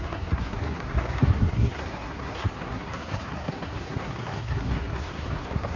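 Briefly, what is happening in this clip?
Heavy rain falling steadily on a wet asphalt road and roadside vegetation, an unbroken hiss of rain.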